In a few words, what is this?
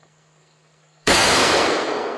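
revolver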